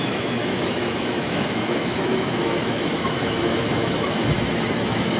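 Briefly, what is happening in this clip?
Long intermodal freight train rolling past, a steady rumble and clatter of wagon wheels on the rails, with faint high wheel squeal.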